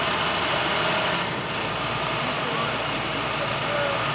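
Rollback tow truck's engine running steadily at idle, an even rumble with hiss.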